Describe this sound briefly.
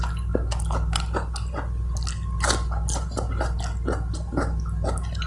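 A person chewing and smacking while eating curry and cucumber slices by hand, many irregular wet mouth clicks throughout, over a steady low hum.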